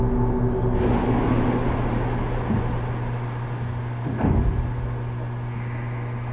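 Keio 8000 series electric train standing at the end of its run: a burst of air hiss about a second in, and a sharp knock a little past halfway, over a steady low electrical hum. The hiss and knock are the pneumatic doors opening.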